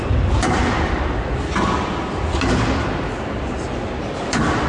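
Squash rally on a glass court: the ball smacked by rackets and off the walls, four sharp cracks about a second apart with a longer gap before the last, over steady background noise.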